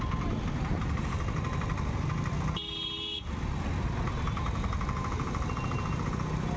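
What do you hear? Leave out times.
Busy street traffic: motorcycle and other vehicle engines running, with short horn toots several times.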